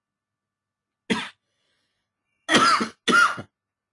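A person coughing: one short cough about a second in, then two more close together near the end.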